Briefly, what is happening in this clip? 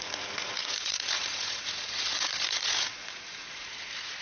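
High-voltage arc from a microwave oven transformer crackling and buzzing with mains hum where a tin can of water meets the earth.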